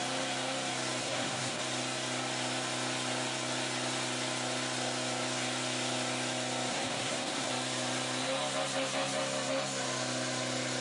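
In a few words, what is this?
pickup truck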